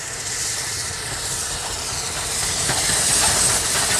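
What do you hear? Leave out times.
A steam-hauled freight train approaching and passing close by.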